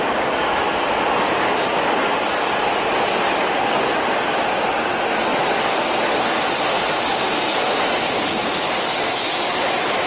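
E5 series Shinkansen train moving along the platform, a steady rushing noise of the train and its wheels on the rails.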